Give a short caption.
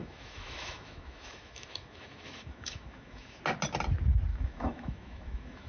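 Scattered sharp knocks and clicks of hand work.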